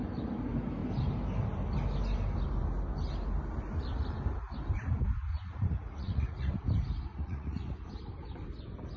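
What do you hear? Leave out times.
Small birds chirping repeatedly over a steady low rushing noise.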